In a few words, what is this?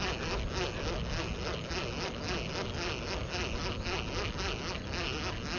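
insect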